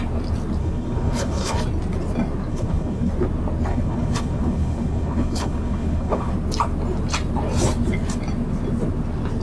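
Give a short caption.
Close-miked chewing of a mukbang meal eaten by hand: irregular wet mouth clicks, smacks and soft crunches, over a faint steady low hum.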